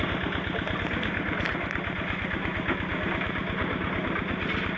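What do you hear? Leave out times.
A small engine running steadily at an even speed, with a fast regular beat and a constant low hum.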